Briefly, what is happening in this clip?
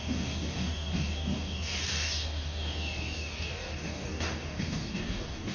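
Loaded flatcars of a Norfolk Southern mixed freight train rolling past with a steady low rumble.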